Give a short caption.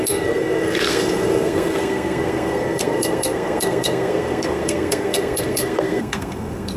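An E6013 stick electrode tapping and scratching against the steel step-ladder hinge in scattered sharp clicks without striking an arc.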